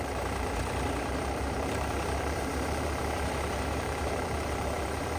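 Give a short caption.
Tractor engine running steadily under load while it drives a threshing machine, a continuous dense mechanical noise over the engine's low rumble.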